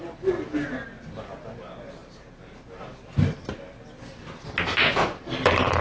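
A pool cue strikes the cue ball, followed by sharp clicks of billiard balls colliding. The loudest crack comes just before the end.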